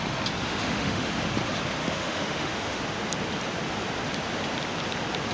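Steady rain falling, with scattered sharp ticks of drops striking close to the microphone.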